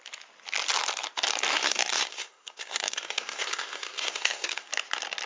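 Metallised anti-static shielding bag crinkling as it is handled, starting about a second in and going on with a couple of brief pauses.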